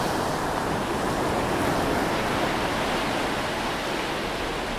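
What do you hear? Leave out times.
Steady, surf-like rushing noise: the 'sound of the sea' of a large spiny seashell held to the ear.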